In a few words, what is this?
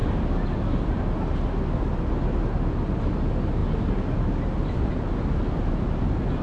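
car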